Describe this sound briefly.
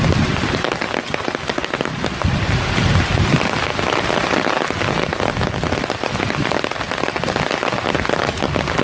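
Steady rain falling on a wooden deck walkway and the surrounding forest leaves, a dense patter of many close drops.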